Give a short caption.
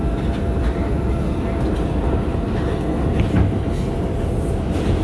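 Bombardier R142 subway car running along the line: a steady rumble of wheels on the rails with a steady whine above it and a few faint clicks.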